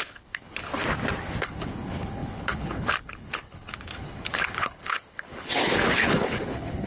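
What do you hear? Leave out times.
Sharp metallic clicks and clacks of a 5.56 Colt LE6920 AR-15's action being worked by hand.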